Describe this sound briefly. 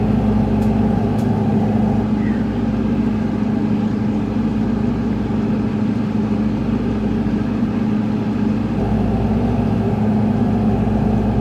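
A steady low hum, like a running fan or appliance.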